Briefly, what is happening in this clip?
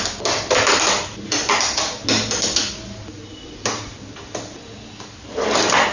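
Small spherical neodymium magnet balls clicking and clattering as rods of them are handled and snapped together on a table, in irregular bursts of clicks and rattles.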